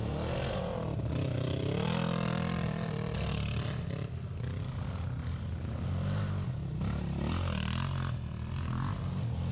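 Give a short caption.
Sport quad (ATV) engine running under way, its pitch rising and falling with the throttle several times.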